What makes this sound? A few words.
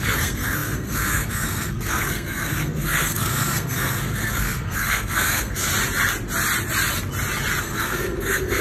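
scraping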